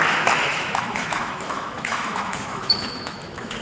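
Scattered applause from a small crowd fading away. About three seconds in, a table tennis ball strikes the bat or table with one sharp click and a brief high ping.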